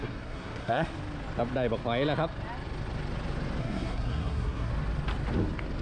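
A steady low vehicle engine rumble, growing slightly louder over the last few seconds, under a voice saying "arkun" (Khmer for thank you) about two seconds in.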